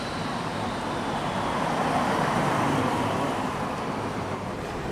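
City street traffic noise: a steady rush that swells around the middle and then eases off, as of a vehicle going by.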